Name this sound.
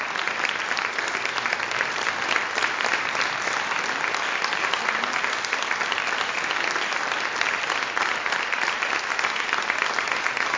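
applause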